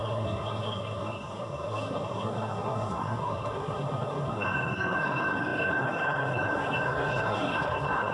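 Norfolk & Western 611, a J-class 4-8-4 steam locomotive, approaching out of sight: a steady rumbling hiss. From about halfway, a chord of several whistle tones is held unbroken.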